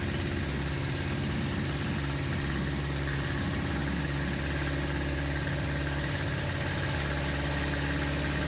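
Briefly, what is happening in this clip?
A 1947 Aeronca Champ's small four-cylinder piston engine and propeller running at low power as the plane taxis on grass.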